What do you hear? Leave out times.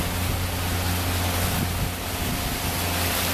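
Honda four-stroke outboard motor running steadily at speed, with water rushing past the hull.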